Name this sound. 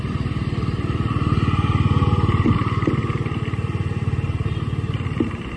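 engine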